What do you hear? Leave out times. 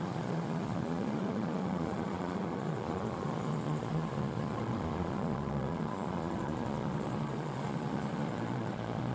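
CrossCountry Class 220 Voyager diesel multiple unit pulling away under power.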